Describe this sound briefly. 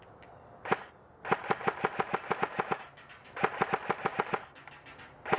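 Classic Army ECS M4 airsoft electric gun firing.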